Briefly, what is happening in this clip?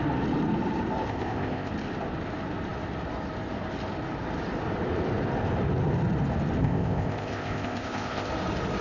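Radio-controlled catamaran speedboat running flat out across the water.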